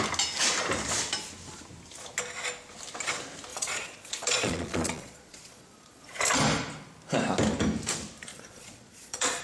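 Hydraulic trolley jack being pumped by its long handle to lift a car: a string of irregular metallic clunks and rattles from the pump strokes and the jack's moving parts.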